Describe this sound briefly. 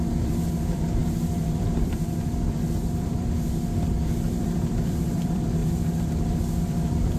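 Outboard motor running steadily as a boat travels, with the rush of wind and water.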